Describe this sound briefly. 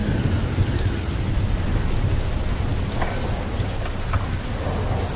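Heavy rain pouring on a wet street over a deep, steady rumble.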